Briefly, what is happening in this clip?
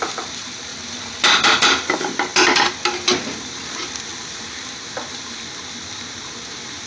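Spinach sizzling in hot oil with onions and garlic in a large aluminium pot. A metal spoon stirs and scrapes it around the pot in three noisy spells, and the steady sizzle carries on between them.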